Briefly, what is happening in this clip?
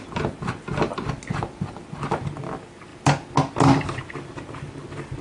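Small screwdriver turning the corner screws of an Intel NUC mini PC's bottom plate: light ticking and scraping.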